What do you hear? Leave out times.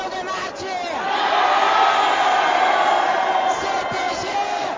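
A large crowd shouting and cheering together in celebration, many voices at once, swelling and dipping in waves, with short sharp sounds scattered through it.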